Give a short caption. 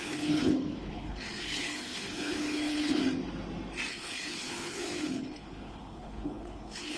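Motorcycle brake shoe side grinding machine grinding brake shoes as they are fed past the wheel.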